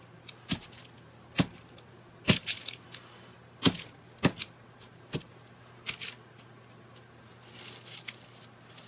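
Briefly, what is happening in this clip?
Wood-mounted rubber stamp being dabbed on an ink pad and pressed onto paper on a desk.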